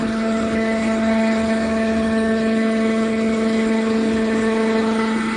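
Hydraulic power unit of a scrap steel baling press running: the electric motor and pump give a steady hum, with a single short clack right at the start.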